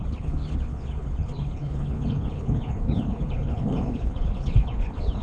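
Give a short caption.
A dense chorus of small animals chirping.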